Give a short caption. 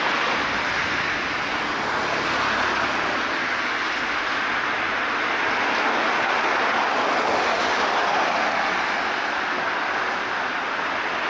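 Jet aircraft passing close on landing.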